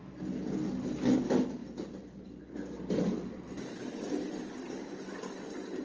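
Wheels of a hotel luggage cart rumbling as it is pushed over a ribbed metal threshold strip and tile floor, with two loud knocks about one and two and a half seconds in.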